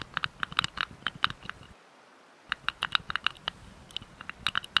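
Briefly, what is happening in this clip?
Close-miked fingertip scratching and rubbing, rapid and continuous, as in ASMR massage sounds.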